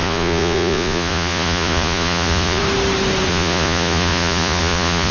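Steady rush of a waterfall's falling water, with two brief held tones over it, about half a second in and about two and a half seconds in.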